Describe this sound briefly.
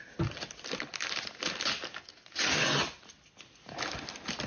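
Brown kraft-paper mailer being torn open and crinkled in the hands.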